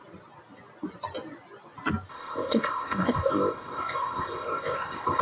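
Computer keyboard typing: faint, irregular keystroke clicks with short gaps between them, the sharpest one near the end.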